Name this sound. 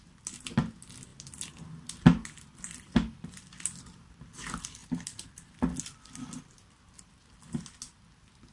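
slime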